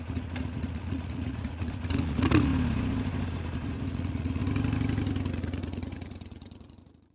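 A motorcycle engine running steadily, with one quick rev that rises and falls about two seconds in, then fading out over the last couple of seconds.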